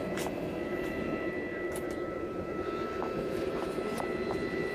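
Steady roar of a lit gas forge together with the steady whine of a hydraulic forging press's pump running, with a few light clicks.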